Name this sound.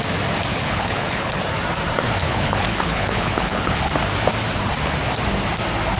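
jump rope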